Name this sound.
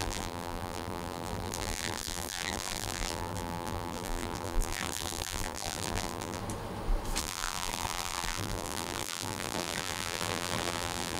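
card pack wrapper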